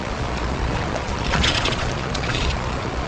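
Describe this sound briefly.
Trout stream flowing steadily, with several short splashes of water.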